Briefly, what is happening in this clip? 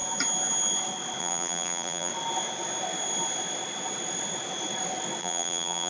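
Pasta extrusion machine running: a steady mechanical drone with a high, steady whine over it.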